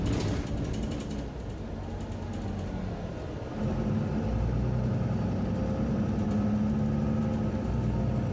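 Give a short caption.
Mercedes-Benz Citaro single-deck bus heard from inside the saloon.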